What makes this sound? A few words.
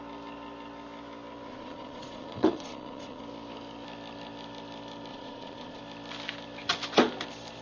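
tongs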